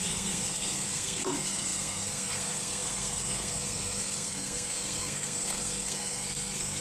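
Paneer and vegetable masala sizzling faintly in a pan as it is gently stirred with a wooden spatula. There is one light knock of the spatula about a second in, then a few fainter ticks.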